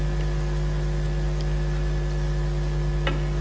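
Sharp clicks of snooker cue and balls, a faint one at the start, then two about half a second apart near the end, the second the loudest, as the cue ball is struck and meets the reds. A steady low electrical hum runs under it.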